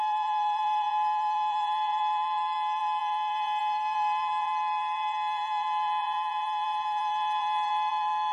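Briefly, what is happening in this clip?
Civil defense siren holding a steady two-pitch wail.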